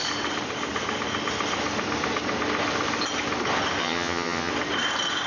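Bottle-washing machine running with empty glass beer bottles in its carrier pockets: a steady mechanical hum with a fast, even rattling clatter.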